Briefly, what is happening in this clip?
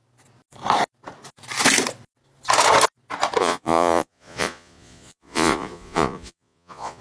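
Hands handling kitchen things on a countertop.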